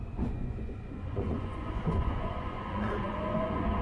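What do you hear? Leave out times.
E531 series electric train heard from inside the passenger car, moving off slowly: steady motor whine over a low rumble, with a few sharp clicks from the wheels on the track.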